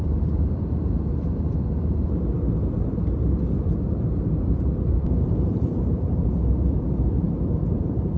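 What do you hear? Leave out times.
Steady airliner cabin noise from a passenger seat, the constant sound of the engines and airflow strongest in the low range. The level shifts in steps several times where clips are cut together.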